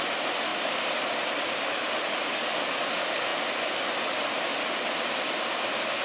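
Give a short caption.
Mountain stream rushing over boulders in small cascades, a steady loud rush of water.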